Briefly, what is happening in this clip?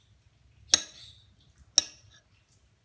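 A metal spoon clinking and scraping against a ceramic plate while cutting into a soft jelly dessert: about six sharp clinks.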